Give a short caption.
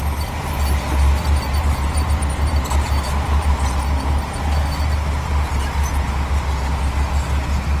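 Diesel engine of a heavy earthmoving machine running steadily, a continuous low rumble that wavers in level, with a faint steady whine above it.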